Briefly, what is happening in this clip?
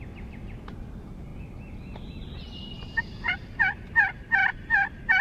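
Wild turkey calling.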